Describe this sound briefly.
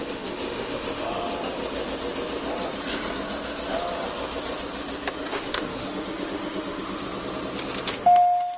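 1990 Cadillac Sedan DeVille's 4.5-litre V8 running steadily at idle.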